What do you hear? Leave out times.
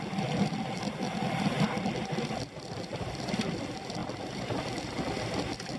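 Road racing bicycle riding at speed, heard from a handlebar-mounted camera: a steady mechanical whir of chain and tyres mixed with wind noise, swelling and easing in loudness.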